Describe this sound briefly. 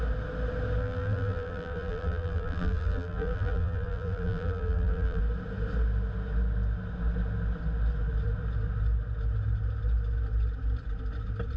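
Jeep CJ-5 driving on pavement, heard from under the rear suspension beside the wheel: a loud, steady low rumble of tyres and drivetrain with a droning hum that wavers in pitch now and then.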